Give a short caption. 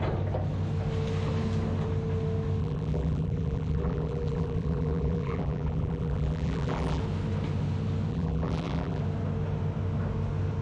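Diesel engine of a Hitachi ZX210F amphibious excavator running steadily under a constant whine, with a few short creaks and rattles scattered through.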